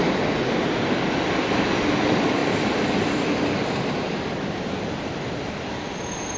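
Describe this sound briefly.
An EP07 electric locomotive pulling an express train into a station and passing close by.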